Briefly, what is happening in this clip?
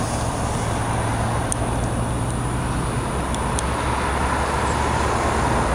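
Steady vehicle engine and road noise.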